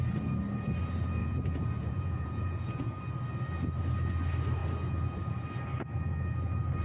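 Riding noise on a small electric bike: a steady low rumble of wind on the microphone and tyres on concrete, with a thin steady whine over it.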